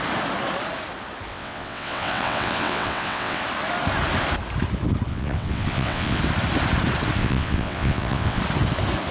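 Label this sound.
ocean waves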